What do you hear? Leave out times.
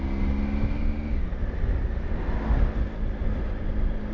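Motorcycle engine pulling away and accelerating through the gears.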